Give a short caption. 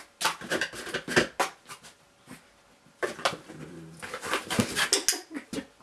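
Cardboard box knocked, tapped and scraped about by a small terrier nosing and pawing at it: a rapid clatter of sharp taps and knocks in two bouts.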